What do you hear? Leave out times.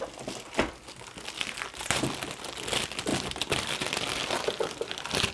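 Packaging crinkling and rustling as it is handled, with many small clicks and knocks.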